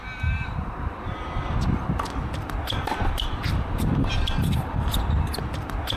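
A crow cawing on and off, with scattered sharp clicks and taps.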